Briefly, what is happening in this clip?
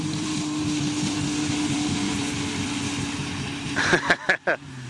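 Two car engines held flat out on the rev limiter as a 1992 Ford Taurus wagon with its stock exhaust and a 1996 Caravan minivan with its exhaust cut off race in reverse.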